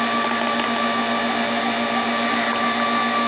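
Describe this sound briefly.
Touchstone Whisper Lift II TV lift motor running as it lowers the TV into the cabinet: a steady hum with a few faint ticks.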